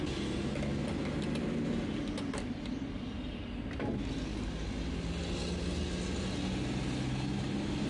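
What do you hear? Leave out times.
A car engine idling, heard from inside the cabin as a steady low hum.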